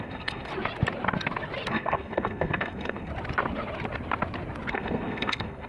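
Wooden blocks and battens knocking and clattering as they are handled and set down on a concrete floor: a string of short, irregular knocks.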